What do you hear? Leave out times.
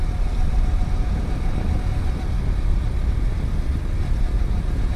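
Motorcycle engine running steadily while riding at cruising speed, with heavy wind rumble on the phone's microphone.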